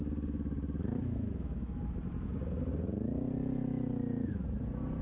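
Kawasaki sport bike's engine running as it is ridden at low speed, with a brief rise and fall in pitch about three seconds in.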